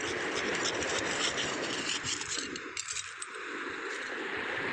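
Broken coral rubble clinking and crunching: many small, fine clicks over a steady hiss.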